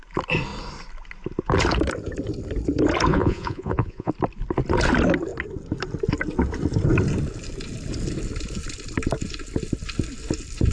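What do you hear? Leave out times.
Water sloshing and gurgling close to the microphone, with loud splashes now and then, as from a diver moving in the sea.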